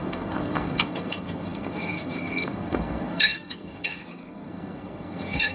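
Fork and spoon clinking against a plate a few times, the loudest clinks about three and a half seconds in and near the end, over a low steady background.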